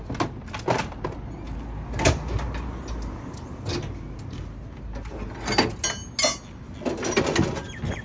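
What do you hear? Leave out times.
Tools and fittings in a ute's canopy toolbox being handled: a string of sharp metal knocks, clanks and rattles as a hand tool is dug out.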